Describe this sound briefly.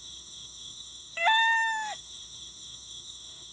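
Nature ambience of frogs: a steady, evenly pulsing high-pitched chorus.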